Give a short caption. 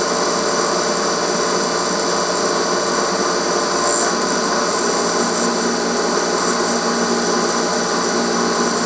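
ProtoTRAK RMX CNC milling machine running a chamfer cut by itself: a steady high whine of several tones from the spindle and axis drives.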